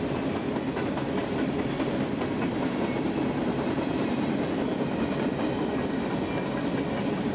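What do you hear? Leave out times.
Freight cars of a BNSF manifest train, tank cars and boxcars, rolling past close by: the steady, loud running noise of steel wheels on the rails.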